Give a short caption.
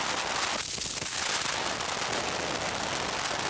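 Wind rushing over the microphone of a helmet camera on a moving motorcycle, with a crackling texture and the bike's engine buried underneath.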